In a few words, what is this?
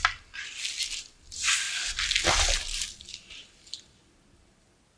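plastic wrap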